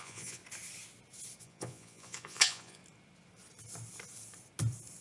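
A sheet of letter-size paper rustling and crackling as it is folded by hand, its edge brought up and the fold creased flat, with a few sharper crackles.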